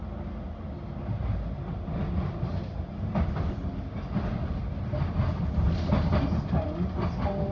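Docklands Light Railway train running, heard from inside the carriage: a steady low rumble with clicks and rattles of the wheels over the track. It grows a little louder about one and a half seconds in.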